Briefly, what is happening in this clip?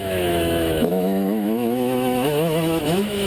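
Yamaha YZ125's two-stroke single-cylinder engine being ridden hard. It revs up through the gears and backs off again, its pitch climbing and falling over and over, with the revs dropping away sharply several times.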